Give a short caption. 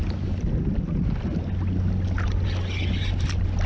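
Wind and water noise around a fishing kayak under a steady low hum, with scattered small clicks and knocks from the angler's rod and reel gear as a hooked fish is played.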